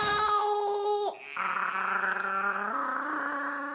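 The karaoke backing track and a held sung note stop about a second in. A woman's voice then holds two long, steady notes, the second higher, with a gargling, howl-like sound.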